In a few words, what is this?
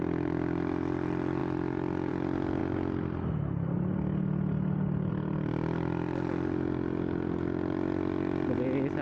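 motorcycle engine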